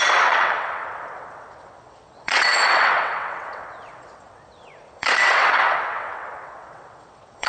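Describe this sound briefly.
Hanging 8-inch steel plate targets ringing as .22 rimfire bullets strike them at 110 yards.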